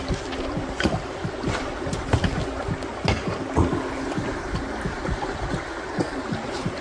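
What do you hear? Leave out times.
Shallow creek water running over stones, with a few sharp clicks of stones knocking together.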